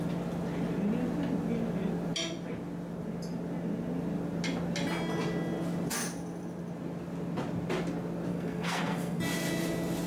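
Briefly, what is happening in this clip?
Scattered knocks, taps and clicks from a band's instruments and gear being handled between tunes, over a steady low electrical hum.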